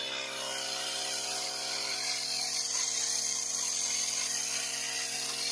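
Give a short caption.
Nylon-line brush cutter running while cutting back rows of young wheat.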